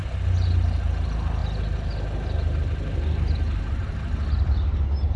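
SEAT Ateca's 1.5 TSI turbocharged four-cylinder petrol engine idling steadily, heard at the exhaust just after a rev. It cuts off abruptly near the end.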